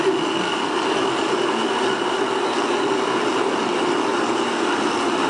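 Small electric motors of several junk-built robots running together, a steady whirring buzz with a thin high whine on top.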